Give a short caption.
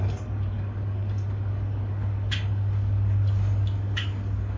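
A few short, sharp zebra finch calls, like ticks.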